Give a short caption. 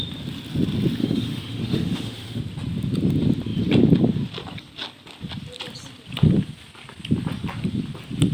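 Indistinct voices of a group of students talking, coming and going in loud patches.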